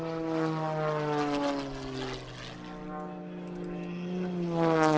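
Aerobatic propeller plane's piston engine and propeller droning at high power, the pitch sliding down as it passes. About five seconds in the drone swells to its loudest, its pitch rising and then falling again as a plane passes close.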